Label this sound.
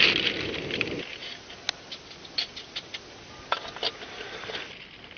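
rustling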